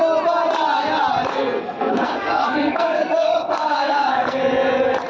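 A group of men chanting and singing loudly together, with steady rhythmic hand-clapping.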